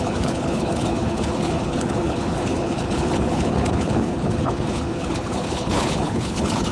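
Steady engine and road noise of a moving road vehicle, heard from on board as it travels along a highway, with a brief louder gust of noise about five and a half seconds in.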